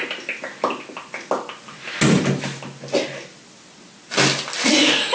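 Light handling noises in a small tiled bathroom: scattered small clicks and rustles, with one dull thump about two seconds in and a short rustle near the end.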